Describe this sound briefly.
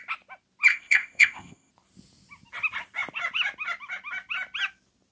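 Cockatiel singing: long runs of rapid, evenly repeated short chirping notes, broken by brief pauses.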